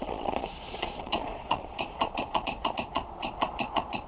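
Hand ratchet wrench clicking in a quick, even run of sharp metallic clicks, about five a second, starting about a second in, as a fastener on the snowmobile's engine is turned.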